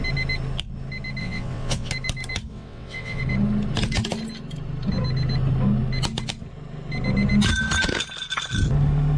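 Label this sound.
alarm clock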